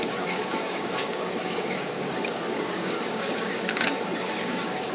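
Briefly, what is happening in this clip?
Pork sizzling on a Korean tabletop barbecue grill plate: a steady crackling hiss.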